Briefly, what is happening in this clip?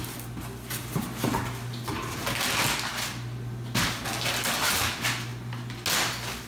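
A cardboard box being opened and crumpled brown packing paper pulled out.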